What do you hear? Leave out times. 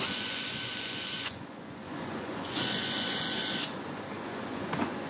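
Cordless drill drilling pilot holes into a wooden beehive frame. There is a brief blip.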